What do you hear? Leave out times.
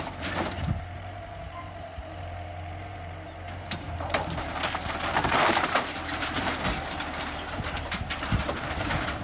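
Skid steer loader's engine running steadily while it demolishes a sun room, with repeated cracks and crunches of splintering wood and buckling metal roofing.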